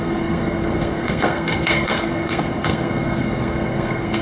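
Tarot cards being handled: a scatter of irregular, short clicks and snaps, over a faint steady hum.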